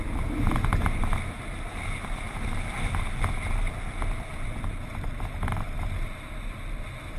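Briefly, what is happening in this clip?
Ford F-150 pickup truck driving slowly over a rough, sandy dirt track: a steady low rumble of engine and tyres with wind noise on the microphone.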